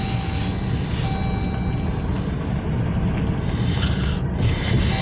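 A car driving along a road, heard from inside the cabin: a steady low rumble of engine and tyres.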